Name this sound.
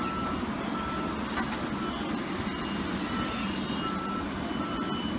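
excavator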